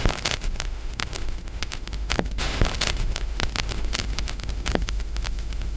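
Crackling static: a steady hiss with a low hum under it, broken by irregular pops and clicks, four of them sharp and loud, like the surface noise of an old record or worn film soundtrack.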